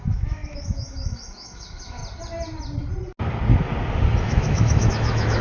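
A small bird chirping a quick run of short falling notes, about five a second. After a sudden cut, louder wind-like noise and a steady low vehicle engine rumble, with another fast run of chirps near the end.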